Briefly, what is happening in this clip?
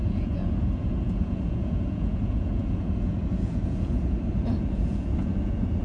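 Steady low rumble of a Jeep driving on a snow-covered road, heard from inside the cabin: engine and road noise.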